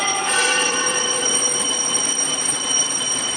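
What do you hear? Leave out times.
Altar bells ringing for the elevation of the consecrated host.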